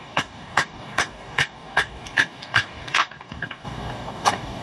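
Pieces of split firewood set down one after another onto charcoal in a small grill: nine sharp wooden clacks at an even pace, about two and a half a second. About a second after they stop comes one short scrape, a match struck on its box.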